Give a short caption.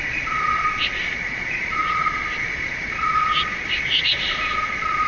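Night-time nature ambience.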